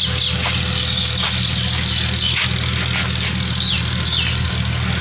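Solar-powered water pump motor running with a steady low hum and a faint steady whine. Birds chirp briefly several times over it.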